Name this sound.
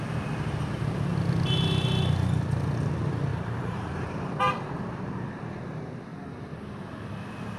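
traffic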